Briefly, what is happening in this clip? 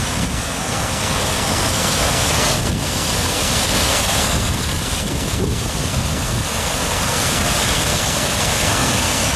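Steady rushing roar of the Düden waterfall pouring off a cliff into the sea, with wind buffeting the microphone.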